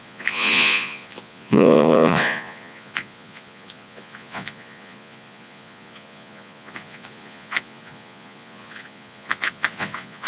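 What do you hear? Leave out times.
Small plastic clicks of the buttons and volume knob on a Pioneer aftermarket car stereo being pressed, scattered and irregular. The unit itself stays silent, getting no power.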